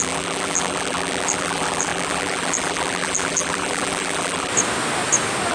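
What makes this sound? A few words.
outdoor ambience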